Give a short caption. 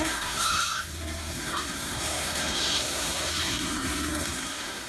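Tormach PCNC 770 CNC mill cutting steel with an end mill at high speed (4500 RPM, 120 inches a minute): a steady cutting hiss with a few steady tones from the spindle and cut.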